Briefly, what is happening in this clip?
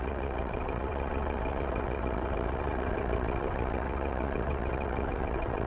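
An engine running steadily with an even mechanical drone and a faint high whine held on one note.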